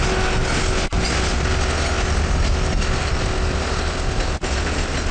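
Passenger train rolling past, a steady low rumble of the diesel locomotive and passenger cars on the rails, with a faint steady tone fading away over the first few seconds.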